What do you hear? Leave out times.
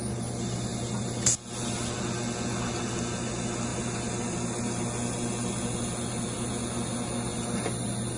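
TIG welding on stainless steel.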